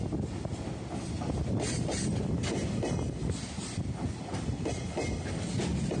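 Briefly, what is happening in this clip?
Container freight train rolling past close by: a steady rumble of the flatcars' wheels on the rails.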